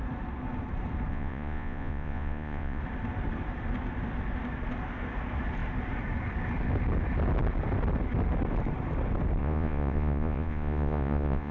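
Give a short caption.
Loud, steady wind noise buffeting the microphone of a camera on a moving road bicycle.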